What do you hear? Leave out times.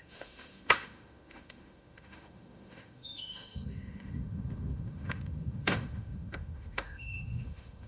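Small birds chirping on and off, broken by a few sharp clicks and knocks from gear being handled on a bass boat.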